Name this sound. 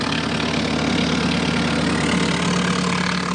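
tractor engine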